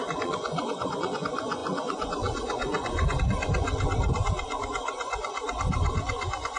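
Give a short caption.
PEMF therapy loop wrapped around a horse's leg joint, pulsing with a rapid, even ticking buzz. A deeper sound from the loop is taken as a sign that the joint is absorbing more energy.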